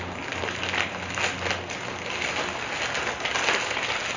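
Gift wrapping crinkling and rustling as a present is pulled open and handled by hand, with uneven crackles.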